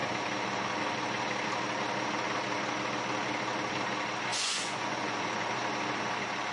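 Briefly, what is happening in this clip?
Ready-mix concrete truck's diesel engine running steadily while it discharges concrete down its chute.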